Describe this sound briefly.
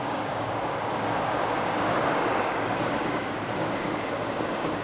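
EF66 electric locomotive hauling a long JR Freight container train across a girder bridge: a steady rumble with a rapid clickety-clack of wheels over rail joints.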